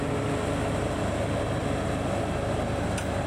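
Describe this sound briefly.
Diesel engine of a rail maintenance motor car running steadily under load as the machine moves off along the track.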